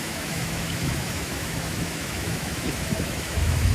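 Strong wind on the microphone: a steady hiss, with heavy, uneven low buffeting starting near the end.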